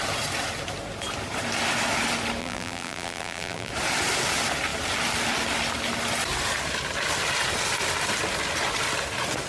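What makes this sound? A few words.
leafy branches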